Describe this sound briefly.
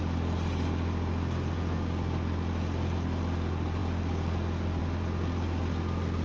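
Tractor engine running steadily with a deep, even drone at constant speed, driving a mower that cuts down strawberry plants.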